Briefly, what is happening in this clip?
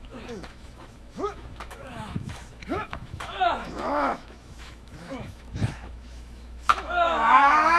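Fight-scene footage audio: short grunts and exclamations from the actors.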